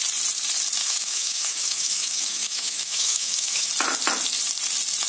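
Chopped onion and dried red chillies frying in hot oil with mustard and cumin seeds in a stainless steel kadai: a steady sizzle with fine crackling.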